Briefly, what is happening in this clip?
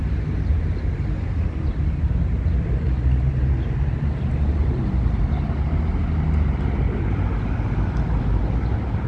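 Steady city street ambience of road traffic, a continuous low rumble with a haze of tyre and engine noise.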